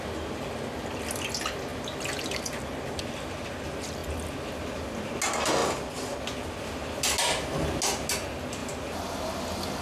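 Braised pork belly and its sauce being handled in aluminium pots: liquid dripping and splashing, then several sharp metal clanks of the saucepan and ladle against the pots on the stove about halfway through and shortly after, over a steady background hiss.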